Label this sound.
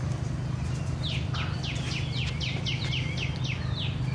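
bird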